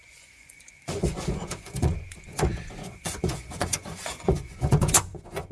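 Irregular clicking, tapping and rattling of a car door handle's metal linkage bar and its small plastic clip being handled and fitted inside the door, starting about a second in.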